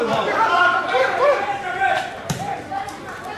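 Voices of players and coaches calling out on a football pitch, with one sharp kick of the ball about two and a half seconds in.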